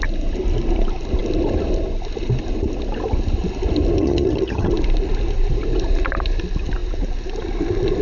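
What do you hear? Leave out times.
Muffled water noise heard from just under the sea surface.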